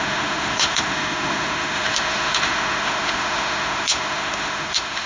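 Wood fire in a fire pit crackling: a handful of sharp pops, the loudest about half a second in and again past the middle, over a steady hiss of the flames.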